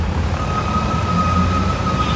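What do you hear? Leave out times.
An open-top car driving in city traffic: its engine running with a steady low rumble and road noise.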